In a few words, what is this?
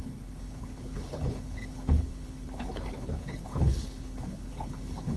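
boat hull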